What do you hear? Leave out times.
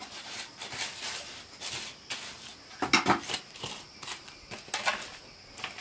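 Irregular crunching, clicking and clattering, as of objects being handled or broken, with a steady high-pitched drone underneath.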